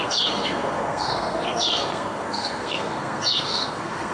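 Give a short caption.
Domestic hens feeding.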